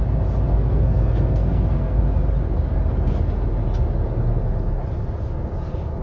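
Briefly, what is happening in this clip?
Heavy truck engine running in the cab at low city speed.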